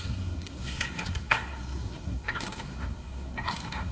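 Scattered light clicks and taps, irregularly spaced, over a low steady hum.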